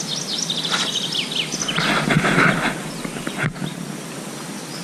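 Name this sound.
water splashing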